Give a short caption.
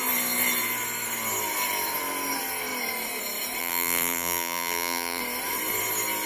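A mini table saw's small cordless-drill DC motor spins the circular blade through a belt while it cuts plywood about a centimetre thick. The motor's pitch keeps wavering down and back up as the blade bogs under the load: it cuts, but it is rather underpowered for this plywood.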